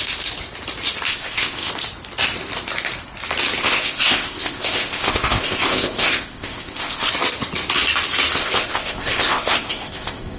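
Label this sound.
foil wrapper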